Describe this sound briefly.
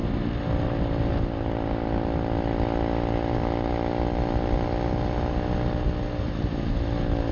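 SSR 125 pit bike's 125cc four-stroke single-cylinder engine under way.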